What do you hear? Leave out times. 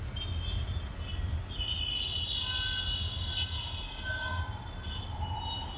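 Steady low rumble of city traffic.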